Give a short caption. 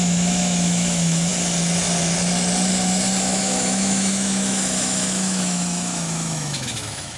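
Diesel pulling tractor under full load dragging a weight-transfer sled.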